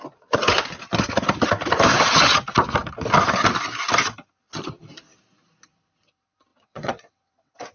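A cardboard Panini Prizm mega box being torn open and its foil card packs handled: a dense crinkling rustle for about four seconds, then a few short taps.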